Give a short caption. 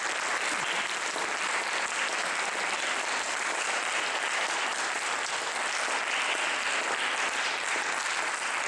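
Audience applauding steadily.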